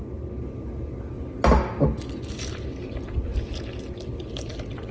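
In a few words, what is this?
pouring liquid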